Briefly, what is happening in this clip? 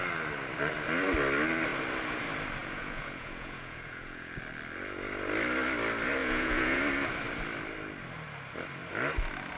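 Motocross bike engine heard close up from an onboard camera during a race lap, revving up hard and easing off again and again. Three sharp knocks come at intervals.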